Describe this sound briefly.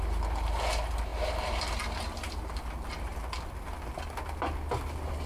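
Small plastic pot being handled and tipped as a clump of rooted lavender cuttings in granular kanuma soil slides out onto a wooden board: light rustling and scattered soft clicks.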